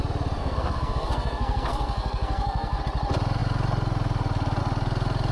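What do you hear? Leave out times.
Motorcycle engine running while being ridden.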